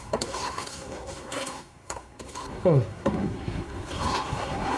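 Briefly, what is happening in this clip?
Wooden spoon stirring sugar and a little water in a nonstick pot, scraping across the pot base in irregular strokes as the sugar dissolves for a sugar syrup.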